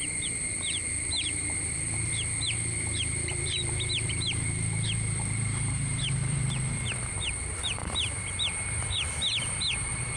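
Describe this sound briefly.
Baby chicks peeping over and over, each peep a short, quickly falling note, with a steady high-pitched buzz underneath.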